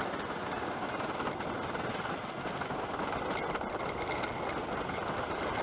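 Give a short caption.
Wooden roller coaster train rumbling and rattling steadily along its wooden track through a turn.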